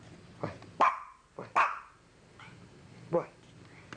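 Pomeranian giving a series of short, sharp barking calls, about five in all, the loudest about a second and two seconds in.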